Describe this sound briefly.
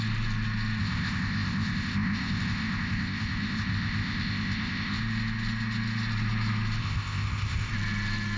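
Motorcycle engine running at a steady cruise, heard from on board the moving bike, with constant wind and road rush.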